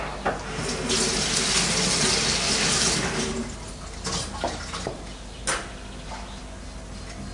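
A sharp knock, then water running for about two and a half seconds, then a few light knocks.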